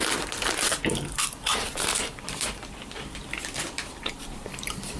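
Small plastic wrapper crinkling and tearing as it is picked open by hand, in irregular crackles that thin out after about three seconds.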